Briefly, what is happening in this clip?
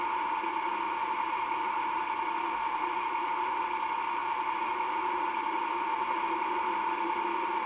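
Locomotive pushing passenger cars, running with a steady high whine.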